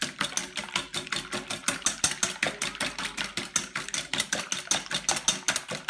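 Wire whisk beating eggs in a stainless steel bowl, the wires clattering against the metal in rapid, even strokes, about five or six a second.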